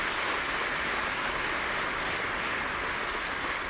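Audience applauding, many hands clapping steadily and tapering off slightly near the end.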